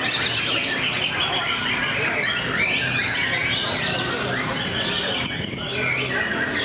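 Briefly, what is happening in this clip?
Several white-rumped shamas (murai batu) singing at once, a dense, unbroken stream of quick overlapping whistles and chirps, over a faint steady low hum.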